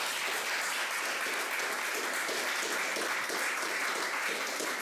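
Audience applauding steadily, a dense clapping that starts sharply and holds even throughout.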